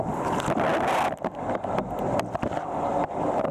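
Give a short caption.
Fisher & Paykel Nautilus dishwasher mid-wash, heard from inside the tub through a waterproof camera's housing: a loud, continuous rush of water jets pelting the camera, with rapid irregular knocks from the spray.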